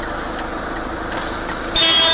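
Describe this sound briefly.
Steady engine and road noise as heard from a dashcam car.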